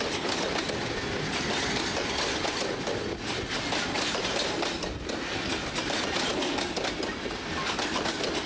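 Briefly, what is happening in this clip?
Freight train of grain hopper cars rolling past close by: steady loud rumble of steel wheels on rail, with the clickety-clack of wheels crossing rail joints.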